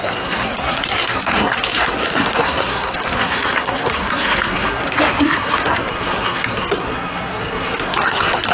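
Stream water running over stones, with many small gurgles and splashes.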